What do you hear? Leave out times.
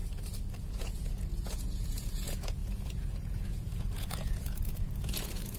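Kindling fire of dry twigs and leaves being lit.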